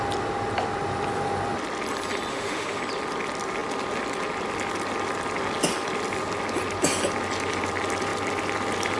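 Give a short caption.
Sugar syrup with sugar palm seeds and pineapple bubbling at a steady boil in a frying pan.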